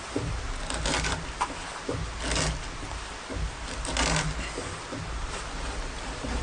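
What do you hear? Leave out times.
Hand auger with a wooden T-handle boring into a timber roof pole.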